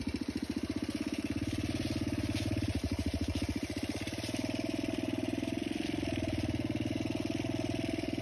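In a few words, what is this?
dirt bike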